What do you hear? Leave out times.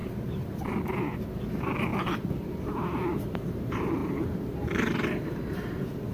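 Pug puppy play-growling while tugging on a sock, in short repeated bursts over a low rumbling growl.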